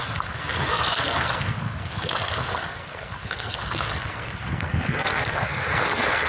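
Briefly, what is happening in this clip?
Small freshwater waves lapping and washing onto a shallow muddy reservoir shore.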